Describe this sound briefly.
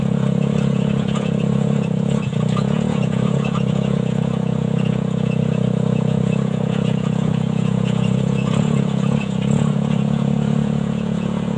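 Suzuki Satria FU 150cc single-cylinder four-stroke motorcycle engine driving a homemade buggy at a steady speed, with rattles and clicks from the frame.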